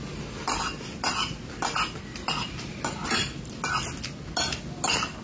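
Spoon and fork clinking and scraping against a plate while eating, about ten short sharp clinks, roughly one every half second.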